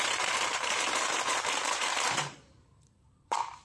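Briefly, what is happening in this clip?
Small plastic bottle of Mentos chewing-gum pellets shaken hard.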